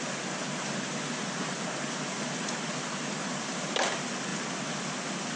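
Steady background hiss, with one sharp click about four seconds in as the two halves of a wire-mesh minnow trap are unclipped and pulled apart.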